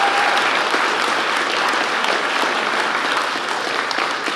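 Audience applauding, a steady patter of many hands clapping, with a brief cheer near the start.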